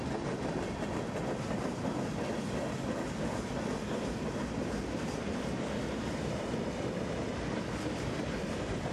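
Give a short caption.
CSX freight train cars rolling past close by: a steady, loud noise of steel wheels running on the rails.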